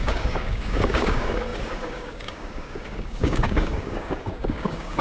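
Downhill mountain bike riding a rough trail: a steady low rumble of tyres and wind on the camera microphone, with frequent sharp clicks and rattles from the bike over bumps and roots.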